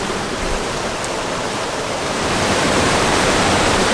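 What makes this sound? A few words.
rain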